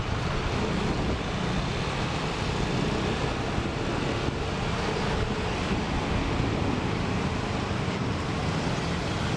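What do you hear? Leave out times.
Steady rush of wind and road noise from riding a motorcycle in traffic, the engine running underneath.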